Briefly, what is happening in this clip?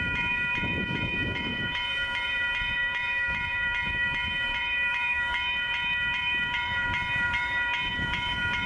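Railroad grade-crossing warning bell ringing continuously in a fast, even beat while the gates are down, signalling an approaching train.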